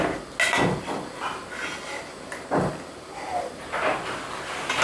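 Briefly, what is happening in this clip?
Stainless steel slotted skimmer knocking and scraping against a metal pot and a ceramic plate as boiled chillies, shallots and lemongrass are scooped out.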